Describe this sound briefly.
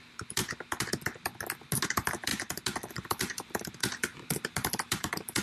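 Typing on a computer keyboard.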